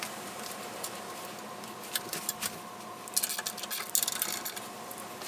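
Light metallic clicks and rattles of steel nuts and bolts being turned by hand on a home-built power hammer's ram guide, busiest about three to four seconds in. A faint steady high tone sounds underneath.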